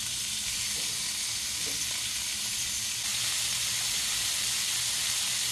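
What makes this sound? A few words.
frying meat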